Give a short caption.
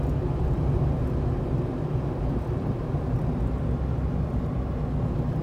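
Steady driving noise heard from inside a small car's cabin: a low rumble of tyres on the road and the engine at cruising speed, with a few faint ticks.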